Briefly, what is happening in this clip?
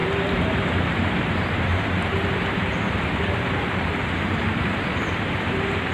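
Steady rain falling on the leaves and ground of a park: an even hiss with no breaks, with faint high chirps now and then.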